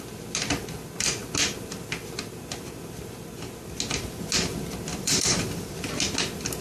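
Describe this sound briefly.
Irregular sharp plastic clicks and clacks as a fitting is worked by hand onto a garbage disposal's discharge outlet.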